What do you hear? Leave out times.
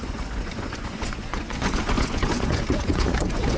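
Norco Sight mountain bike riding fast down a dirt and rocky singletrack: tyres crunching over gravel and roots, with a steady rattle of small knocks from the bike.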